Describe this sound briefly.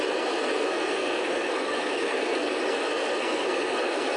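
Steady FM static hiss from a 2 m amateur radio transceiver tuned to the ISS downlink on 145.800 MHz FM, with a few faint whistles that slide in pitch. This is the open receiver picking up no usable signal from the space station.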